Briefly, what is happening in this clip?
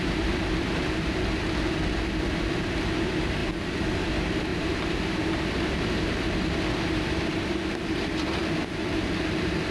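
Jet airliner cabin noise while taxiing: the engines run at a steady low power, a constant hum over an even rush.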